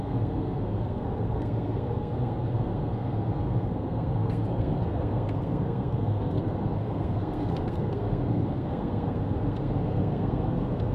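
Steady drone of tyre and engine noise inside a moving car's cabin, even throughout with no change in pitch.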